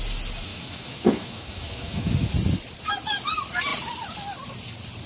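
Steaks and ribs sizzling over an open wood fire: a steady hiss, with a knock about a second in and a few low thumps a little after two seconds. A few short high-pitched calls sound about three seconds in.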